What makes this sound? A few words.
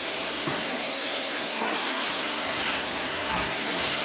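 vacuum cleaner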